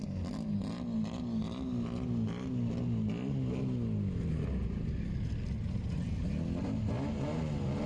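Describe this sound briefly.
Rear-mounted Honda H22A four-cylinder engine of a Mini race car driven hard on track, heard from on board. It starts abruptly and runs loud and steady.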